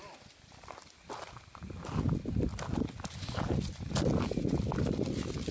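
Footsteps rustling and crunching through fallen leaves, irregular steps that start about a second in, with one louder step a little after the middle.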